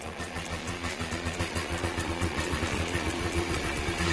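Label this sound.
ATV engine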